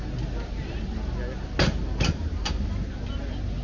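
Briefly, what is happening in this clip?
Sharp metallic clunks now and then from a lever-operated potato fry cutter as potatoes are pressed through its blade grid. Under them run steady background chatter and a low outdoor rumble.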